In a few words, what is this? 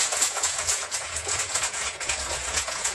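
shaker bottle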